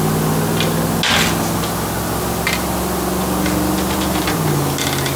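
A steady low hum that drops slightly in pitch near the end, with three sharp clicks spread through it.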